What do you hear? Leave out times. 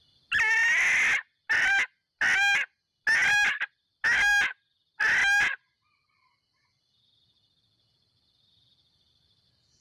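Female junglefowl's cackling 'kekek' call, played as a lure to draw in males.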